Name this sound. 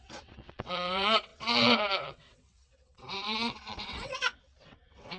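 goat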